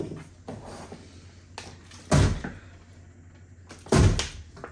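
Two dull thumps about two seconds apart, objects knocked or set down on a wooden table, with faint handling noise between them.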